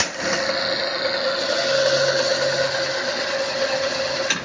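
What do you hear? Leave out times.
Electric overhead-crane hoist motor with its solenoid brake, run in three bursts.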